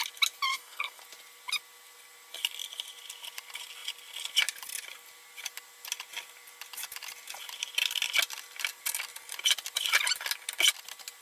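Plastic pipe fittings and tubing being handled and pushed together on a plywood board: irregular clicks, taps and rubbing as a tee fitting goes onto the line, over a faint steady hum.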